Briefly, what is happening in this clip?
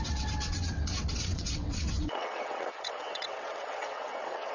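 A thin metal tool scraping and rasping along the wires of a small charcoal grill's grate, knocking off loose grease and char, in rapid repeated strokes.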